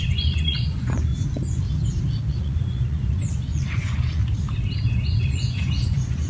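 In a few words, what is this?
songbird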